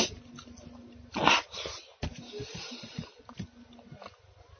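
Close-up eating sounds of a man chewing a mouthful of dal and rice eaten by hand: irregular mouth smacks and clicks, with two loud noisy bursts, one at the very start and one about one and a half seconds in.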